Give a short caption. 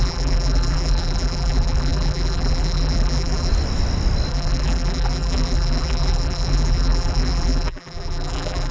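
Night insect chorus of crickets trilling steadily and high-pitched.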